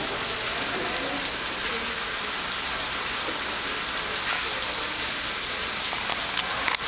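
Water jetting from a burst pipe and spattering onto the subway track bed: a steady hiss of spray.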